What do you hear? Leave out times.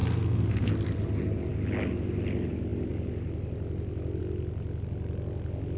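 Rolls-Royce Merlin V-12 piston engine of a Hispano Buchon fighter passing overhead, its pitch falling as it goes by.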